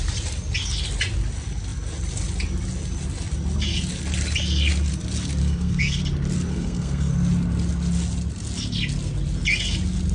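Short, high bird chirps every second or so over a steady low hum, with one sharp click at the start.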